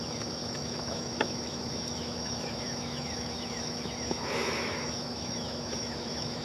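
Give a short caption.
Evening insect chorus, a steady high-pitched trill.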